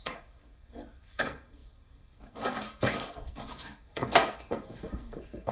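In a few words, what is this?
cutlery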